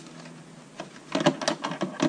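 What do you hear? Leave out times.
Handling noise as a uAvionix tailBeacon is pushed and seated into an aircraft tail cone.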